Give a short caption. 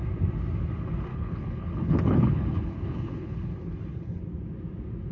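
Car driving on wet, slushy roads: a steady low rumble of tyres and engine heard from inside the car.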